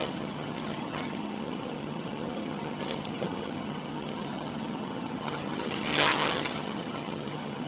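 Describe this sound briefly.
A heavy machine's engine running steadily.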